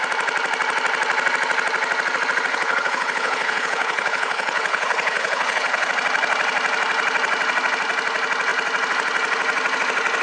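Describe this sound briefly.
A 2005 Yamaha Majesty 250C scooter's single-cylinder four-stroke engine idling steadily through an aftermarket muffler.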